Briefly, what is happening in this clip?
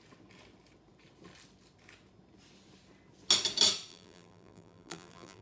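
Metal kitchen utensils knocking and scraping against stainless steel cooking pots: light scattered taps.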